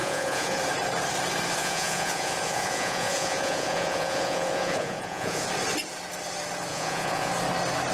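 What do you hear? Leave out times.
Caterpillar 330F excavator's diesel engine and hydraulics running steadily under load, with a steady whine, over a scraping and rasping of concrete rubble and steel rebar.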